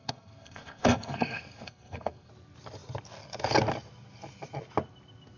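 A thin metal pry tool knocking and scraping against the cut sheet-metal floor panel as a freshly cut square flap is pried up to bend it open. There is a sharp clank about half a second in, a cluster of knocks and scraping near the middle, and lighter taps in between.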